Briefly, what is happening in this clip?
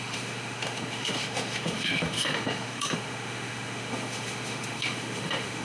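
Steel knife and fork clinking and scraping against a glass plate while cutting slices of tri-tip.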